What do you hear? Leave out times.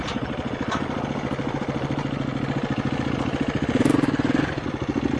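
KTM 350 EXC-F's single-cylinder four-stroke engine running at low revs under a slow ride.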